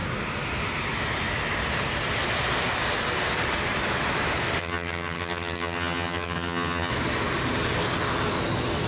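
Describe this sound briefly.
Turboprop engines of Air New Zealand ATR 72 airliners running on the airfield: a steady rushing noise with a low propeller drone.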